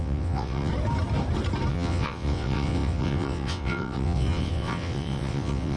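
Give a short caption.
Long-handled steel ladle scraping and clanking against a large iron wok in irregular strokes as shredded cabbage and vegetables are stir-fried, with food sizzling underneath.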